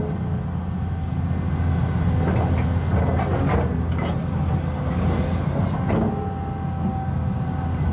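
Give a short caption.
Caterpillar 320D2 hydraulic excavator's diesel engine running steadily while it digs and clears ground, with a handful of sharp clanks from the bucket and boom as it works.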